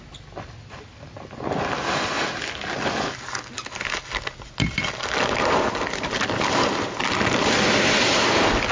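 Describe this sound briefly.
Dried cassava chips sliding and rattling down a plastic tarp as its edge is lifted, together with the tarp rustling and crinkling.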